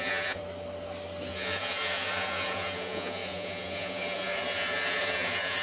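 Stick (SMAW) welding arc crackling and frying on the capping pass of a 10-inch carbon steel pipe. It stops for about a second shortly after the start, then strikes up again and runs steadily.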